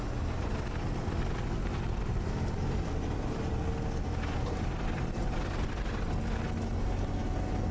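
Truck driving on a gravel road, heard from inside the cab: the engine runs steadily under a continuous rumble of tyres on gravel.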